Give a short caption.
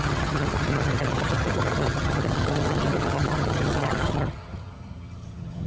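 Wind rushing over the microphone of a camera held out of a moving car on a beach, over the car's engine running.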